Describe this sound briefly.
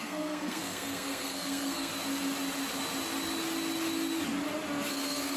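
Electric ducted fans of a DIY hovercraft running steadily, a hum over rushing air.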